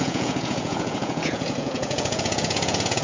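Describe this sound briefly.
Briggs & Stratton I/C 16.5 hp engine of an off-road Craftsman LT1000 lawn tractor running as the tractor drives around on gravel.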